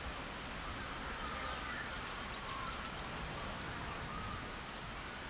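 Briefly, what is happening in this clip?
Rural outdoor ambience: a steady, high-pitched insect drone, with short bird chirps scattered through it.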